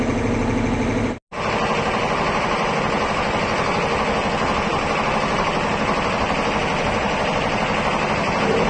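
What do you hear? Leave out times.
Large reciprocating piston air compressor running under load, a steady rapid mechanical clatter with a hum underneath.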